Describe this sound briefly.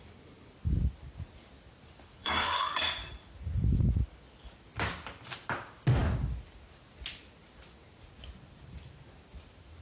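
Irregular knocks, thuds and clicks of household things being handled and set down.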